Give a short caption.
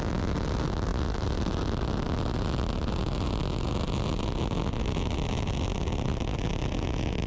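Falcon 9 rocket's nine Merlin engines at liftoff and climb-out: a loud, steady roar, strongest in the deep bass.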